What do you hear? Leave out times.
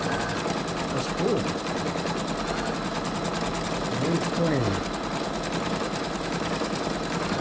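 Brother Innovis 2800D embroidery machine stitching out a design, its needle running at a fast, even rate.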